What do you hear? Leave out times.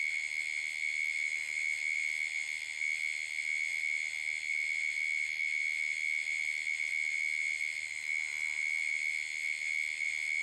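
Night-time chorus of calling insects.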